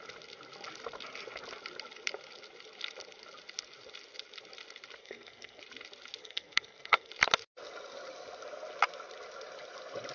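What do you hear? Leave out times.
Underwater ambience.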